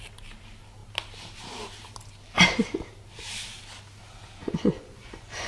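A baby's short breathy huffs and grunts as he strains and twists on the mat, the loudest about halfway through and a couple more near the end.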